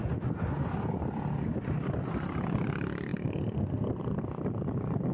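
Motorcycle being ridden along a road: steady engine and road noise, heard from a camera strapped to the rider's chest.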